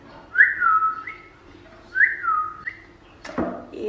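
A person whistling two matching phrases, each a note that glides down and holds, then a short higher note, followed near the end by a sudden burst of laughter.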